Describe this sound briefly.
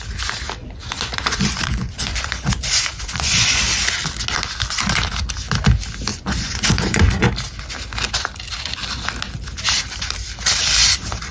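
Sheets of origami paper rustling and crinkling as fingers fold, press and tuck the points of a modular paper star, with irregular small crackles and taps.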